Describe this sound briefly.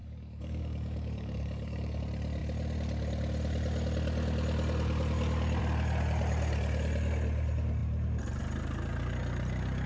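1927 Farmall Regular tractor's four-cylinder engine running steadily under way after carburetor fine-tuning, the sound growing louder as the tractor comes closer.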